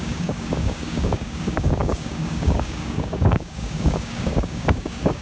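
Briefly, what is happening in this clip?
Wind buffeting a phone microphone aboard a moving boat, in loud irregular gusts over a steady low engine drone and rushing water.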